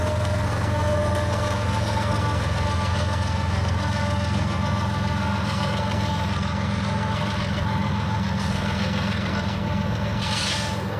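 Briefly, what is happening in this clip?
BNSF GE ES44AC diesel locomotive passing close by with a coal train.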